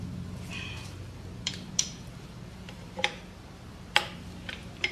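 Screwdriver clicking and tapping against the metal water pump of a 1983 Honda VF750F engine as the pump is pried out. There are about six sharp metallic clicks between one and a half and four and a half seconds in, over a low steady hum.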